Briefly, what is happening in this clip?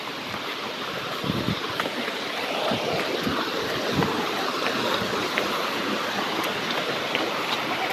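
Rocky forest stream rushing and splashing over boulders in a steady wash of water, with a few short low thumps.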